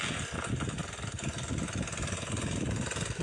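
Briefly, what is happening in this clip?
Tuned Yamaha Y15ZR 150 cc single-cylinder motorcycle engine running loudly.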